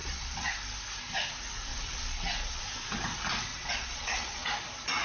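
Chicken pieces with diced green and red peppers sizzling in a nonstick frying pan as they are stirred: a steady frying hiss with short scrapes and knocks of the stirring utensil against the pan every half second or so, the loudest near the end.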